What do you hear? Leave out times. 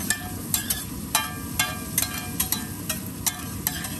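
A metal spatula clanking and scraping on a large flat griddle as eggs fry in oil, with many sharp, briefly ringing clinks over a steady sizzle.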